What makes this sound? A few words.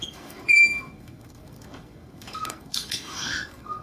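lovebird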